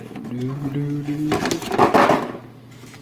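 A cardboard toy box handled close to the microphone, with a loud, brief rustle of card rubbing and sliding just after the middle and a small click near the end.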